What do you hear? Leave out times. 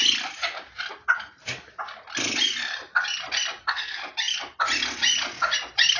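Chukar partridge calling.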